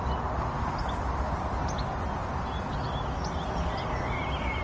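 Steady outdoor background noise with a low rumble, and faint, short bird chirps scattered throughout.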